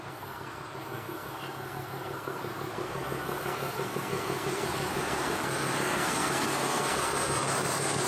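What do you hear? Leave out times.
Class 749 'Bardotka' diesel locomotive 749.039.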